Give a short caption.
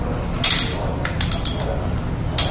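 Irregular sharp metal clicks, about nine, from a cap-type oil filter wrench being worked on the screw-on oil filter of a Kawasaki Versys 1000, loosening the filter off the engine.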